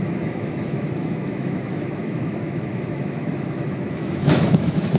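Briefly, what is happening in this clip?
Boeing 747 cabin noise on final approach: a steady rush of engines and airflow.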